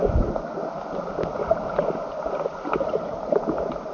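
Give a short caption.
Water sloshing and gurgling around a snorkeller's camera as they swim, heard muffled, with many irregular small knocks and crackles throughout.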